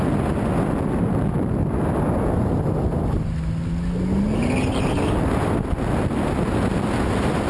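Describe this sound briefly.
1997 Nissan Skyline R33 GTS-t's turbocharged straight-six running under hard driving, its revs climbing several times, while the tyres squeal repeatedly as the car slides through the turns.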